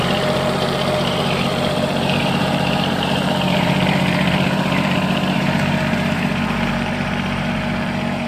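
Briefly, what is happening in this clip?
Yanmar AF-16 compact tractor's diesel engine running steadily while pulling a two-disc reversible disc plough through dry soil.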